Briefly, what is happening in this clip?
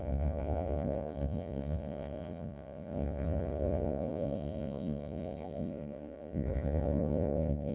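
Underwater breathing through a surface-supplied (hookah) regulator.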